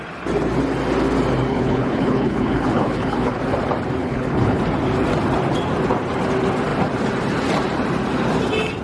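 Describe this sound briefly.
Steady engine-like rumble with a noisy hiss.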